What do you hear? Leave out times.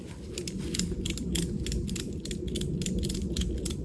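Footsteps and shuffling in dry leaf litter.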